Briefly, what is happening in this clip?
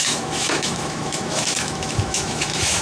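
Knife and fork clinking and scraping on a plate as food is cut, in irregular short clicks and scrapes.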